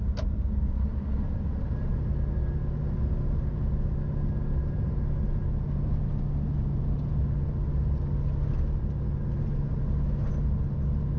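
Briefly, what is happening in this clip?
Scania R440 truck's diesel engine running steadily under way, with road noise.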